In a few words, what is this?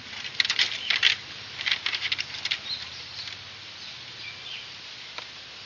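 grass rustling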